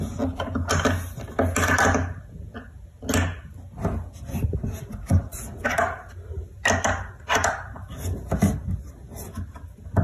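A metal bed-rail bracket and its screw being screwed into a particleboard bed panel: an irregular run of clicks, scrapes and light knocks of metal against the board.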